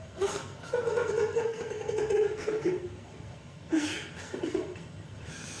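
A man's voice making indistinct, drawn-out vocal sounds and chuckles, with a couple of short breathy bursts.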